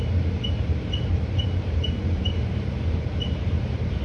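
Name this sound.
chirp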